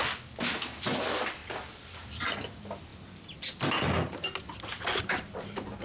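Kitchen clatter: a series of short knocks and clunks like cupboard doors and kitchen items being handled, the loudest about four seconds in.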